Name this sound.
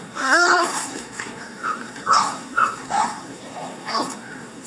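puppy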